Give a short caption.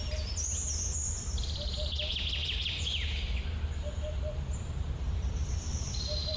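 Woodland birdsong.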